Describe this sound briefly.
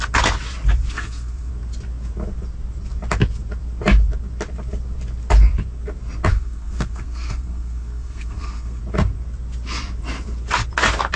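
Scattered small clicks and taps of plastic and metal RC kit parts being handled and set down on a work mat.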